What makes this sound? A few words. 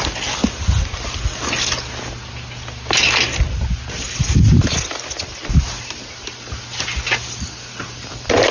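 plant pots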